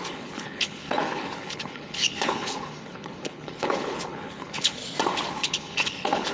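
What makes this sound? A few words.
tennis ball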